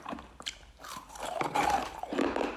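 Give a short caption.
Crushed ice being bitten and chewed: dense runs of sharp crunches with short pauses between them.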